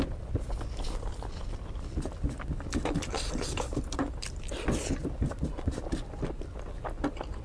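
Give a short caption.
Close-up chewing and wet mouth smacking of rice, with irregular clicks. Fingers scrape and tap on a stainless steel plate as the rice is gathered by hand.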